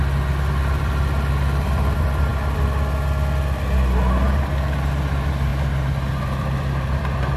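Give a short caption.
Heavy diesel engine of earthmoving machinery running steadily at low, even revs.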